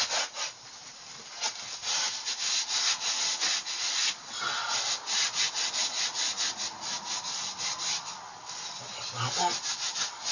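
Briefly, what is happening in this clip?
Quick, rhythmic scrubbing strokes of hand washing-up, a utensil being scrubbed in the washing-up bowl, going in runs with short pauses.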